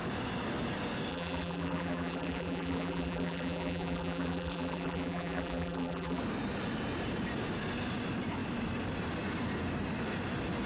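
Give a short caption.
Long string of empty intermodal flat and well cars on a freight train rolling past at speed: a loud, steady rattle and clatter of wheels and empty car bodies on the rails, with faint thin wheel squeals now and then.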